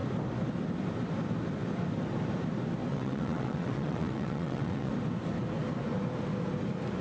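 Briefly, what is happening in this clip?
Interior running noise of a Sydney Trains A set Waratah double-deck electric train travelling at speed: an even, steady rumble with a faint steady whine over it.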